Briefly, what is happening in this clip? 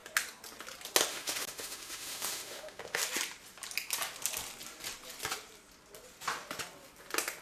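Foil wrapper of a 2022 Bowman Sterling baseball card pack crinkling in the hands as it is opened, in irregular rustles and crackles.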